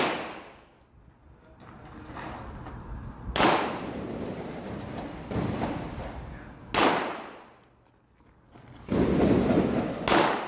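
Several single pistol shots fired live on a range, spaced irregularly one to three and a half seconds apart, each with a fading echo.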